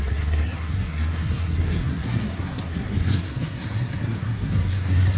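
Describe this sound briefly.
Steady low rumble throughout.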